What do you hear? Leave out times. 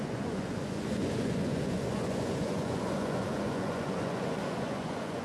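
Heavy shore-break surf.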